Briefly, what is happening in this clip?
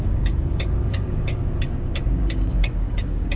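Inside a Mercedes-Benz Actros truck cab.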